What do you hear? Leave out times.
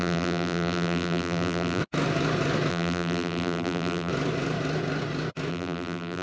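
Small walk-behind power tiller's engine running steadily under load while its ridging attachment cuts and throws up soil.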